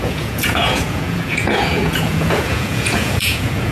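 A few faint, short clicks and small taps about a second apart, the sharpest and highest near the end.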